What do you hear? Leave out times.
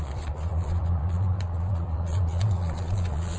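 Pages of a paper book turned and smoothed flat by hand: a few brief papery rustles and rubs over a steady low hum.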